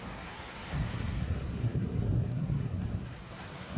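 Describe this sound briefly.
Wind buffeting the microphone: an uneven, gusty low rumble that swells and dips, with a faint steady hum underneath.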